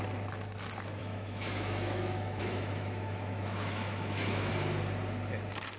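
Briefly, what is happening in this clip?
Bean packing machinery with a 14-head multihead weigher running: a steady low hum under a constant noisy clatter of frequent knocks and rattles.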